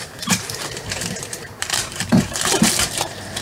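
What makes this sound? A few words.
card wrapper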